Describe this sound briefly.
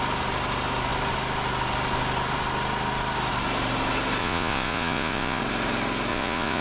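Norwood portable bandsaw mill running under load, its engine drone steady as the band blade cuts through a log, with its drive belt just re-tensioned after slipping.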